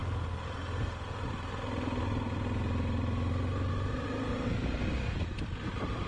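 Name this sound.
motorcycle engine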